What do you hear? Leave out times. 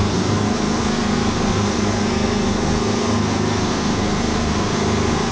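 Speedboat engine running steadily at cruising speed, a low throbbing hum, under the constant rush of water churned up in the wake.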